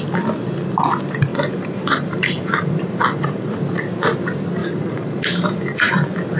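A person chewing and biting crunchy fresh raw vegetables, with irregular crisp crunches and clicks.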